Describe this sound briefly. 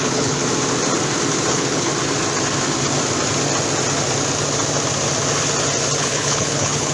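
Belt-driven wood crusher running at full speed while shredding wood, a loud, steady rushing and grinding noise over a constant machine hum, as fine chips and sawdust spray out of the discharge.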